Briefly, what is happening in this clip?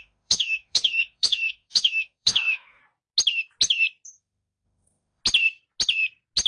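Long-tailed shrike (pentet) singing in loud, sharp, high notes.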